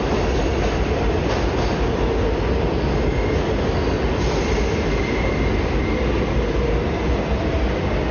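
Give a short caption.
New York City Subway 7 train (R188 cars) running alongside the underground platform, a loud steady rumble of wheels and cars.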